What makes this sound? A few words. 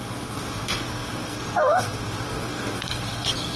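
cat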